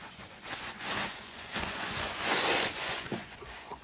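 Cloth upholstery rustling and brushing close to the microphone as it is handled, in several irregular swishes, loudest about two seconds in.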